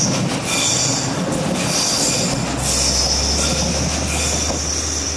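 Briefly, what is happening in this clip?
Trains in a railway cutting. First a red DB regional multiple unit runs past with high-pitched, flickering wheel squeal over a low hum.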